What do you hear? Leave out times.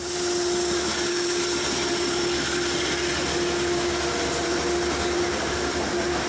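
Metro-North GE P32AC-DM diesel locomotive passing directly below, its engine running with a strong steady tone over the rumble of the train.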